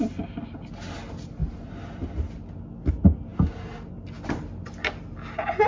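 A few scattered soft knocks of a wooden-handled spatula bumping a mixing bowl as pretzel dough is stirred. A voice with a wavering pitch comes in near the end.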